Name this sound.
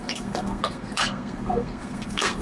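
card pack wrapper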